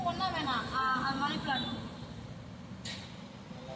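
Voices talking in the background, mostly in the first two seconds, over a steady low rumble, with a short click about three seconds in.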